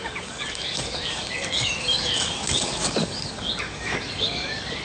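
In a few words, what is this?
songbirds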